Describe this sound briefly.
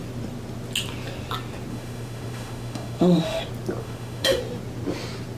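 A person drinking water from a glass bottle.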